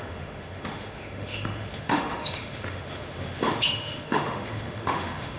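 Tennis ball hit back and forth by rackets and bouncing on a hard court during a doubles rally: a sharp pop about two seconds in, then several more in quick succession about a second or less apart.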